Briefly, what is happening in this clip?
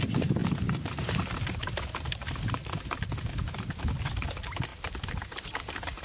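Quail moving about a cardboard trap, their steps and pecks making many small clicks and scratches.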